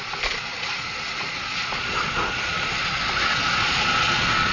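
Snowboard touching down and sliding off a chairlift unload ramp: two knocks at the start, then the scraping hiss of the board on packed snow, growing louder as it picks up speed.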